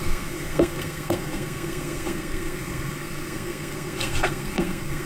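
VEVOR diesel heater's blower fan running on its own at level 1, with the heater off: a steady low hum. Four sharp clicks come through, two about half a second in and two near the end.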